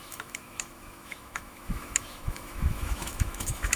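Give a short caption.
Irregular light clicks and low knocks of a soldering iron tip and fingers working a circuit board while a PTC thermistor is desoldered.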